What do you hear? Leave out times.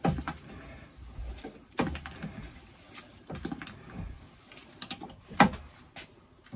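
Wooden mash paddle stirring crushed malt into the water in a stainless-steel electric brewing kettle during mashing in, with irregular knocks and taps of the paddle against the kettle wall.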